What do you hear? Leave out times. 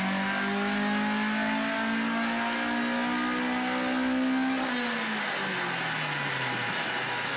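Ford Escort RS2000's 16-valve four-cylinder engine on individual GSXR motorcycle throttle bodies, pulling under load on a rolling road.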